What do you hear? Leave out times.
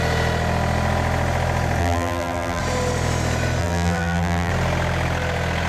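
Compact tractor's engine running steadily at idle just after being started, a low even hum.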